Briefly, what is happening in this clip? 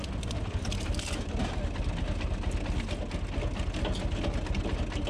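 Tractor-driven screw cone log splitter: the spinning threaded cone bores into a log, crushing and cracking the wood until it splits apart, over the steady running of the UTB Universal 445 DT tractor's diesel engine under load.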